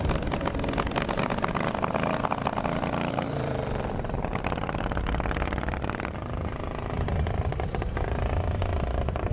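Pre-war motorcycle engines running loud with rapid exhaust pulses as the bikes pull away from a drag-race start; the sound eases a little about six and a half seconds in, then builds again.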